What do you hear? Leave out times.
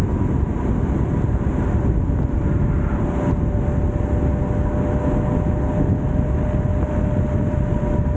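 Steady rumble of travel along a highway at constant speed, with wind on the microphone and a faint steady hum running through it.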